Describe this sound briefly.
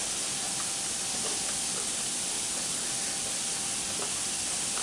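Squid tentacles sizzling on a tabletop grill: a steady hiss with a few small scattered pops.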